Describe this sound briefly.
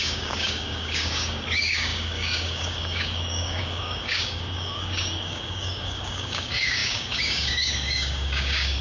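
Woods at night.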